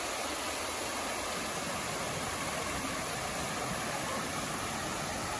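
Steady rushing of water falling at a waterfall, an even hiss-like roar with no breaks.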